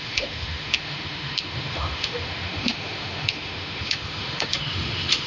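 Footsteps on a hard painted path: light, sharp clicks coming evenly a little under twice a second, over a faint low rumble.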